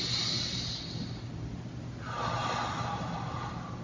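A man breathing audibly, faint: one long breath at the very start lasting about a second and a half, then a second, lower-pitched breath from about two seconds in.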